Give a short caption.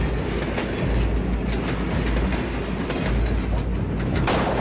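Steady low rumbling drone from the drama's soundtrack.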